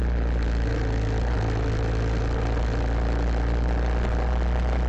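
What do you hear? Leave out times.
A vehicle's engine running steadily at low speed in slow traffic, heard very loud and close through a camera mounted on the vehicle, with a deep steady hum under a noisy rush.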